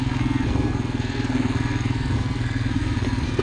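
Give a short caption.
Quad bike engine running steadily under way over rough paddock ground.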